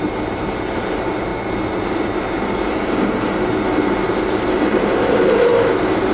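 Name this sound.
lathe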